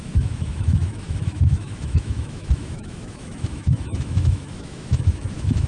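Irregular soft low thumps, about one or two a second, some with a sharp click on top, over a faint steady hiss from the microphone.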